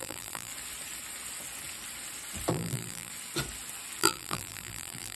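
Beef liver and onions sizzling in a frying pan, a steady hiss, with a few sharp knocks in the second half, the loudest about three and a half seconds in.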